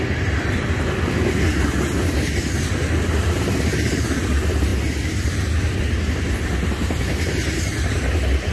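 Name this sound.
freight train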